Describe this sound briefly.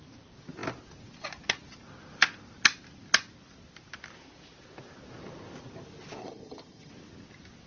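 Plastic CD jewel case and its paper booklet being handled.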